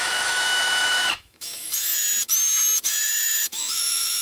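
Hilti SF 2H-A12 cordless drill driver in low gear backing out the housing screws of a Milwaukee impact driver. Its motor whines in short runs that stop and start about five times, rising in pitch as it spins up at each start.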